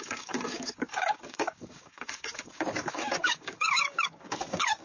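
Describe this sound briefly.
Cattle mooing.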